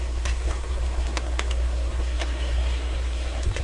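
Scattered, irregular computer keyboard keystrokes and mouse clicks, faint over a steady low hum.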